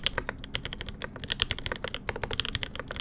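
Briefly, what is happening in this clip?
Typing on a Linworks Montage mechanical keyboard built with Krytox 205g0-lubed JWK H1 linear switches, a full aluminium plate and GMK keycaps. It is a steady, dense stream of keystrokes, broken by a few short pauses.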